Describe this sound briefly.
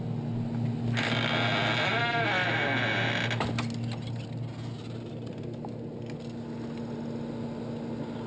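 A door being opened.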